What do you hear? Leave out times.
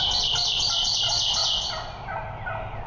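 A wild turkey gobbling in spring woods.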